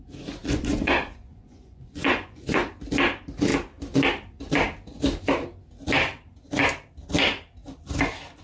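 Kitchen knife chopping onions on a wooden cutting board: about fifteen sharp chops, roughly two a second, with a short pause after the first three.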